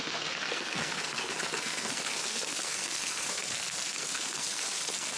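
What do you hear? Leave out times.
Small waterfall splashing down a rock face close up: a steady, hissing rush of falling water.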